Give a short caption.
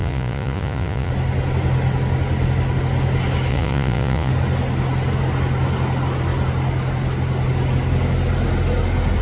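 City street traffic, led by a nearby double-decker bus's engine running with a steady low hum.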